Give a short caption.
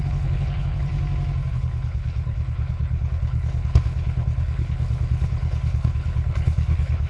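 Geo Tracker's 8-valve four-cylinder engine running as the truck drives off a trailer and away, fading out.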